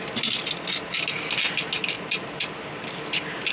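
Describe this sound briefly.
Hard plastic Transformers figure parts clicking and rattling as they are handled and tabbed together.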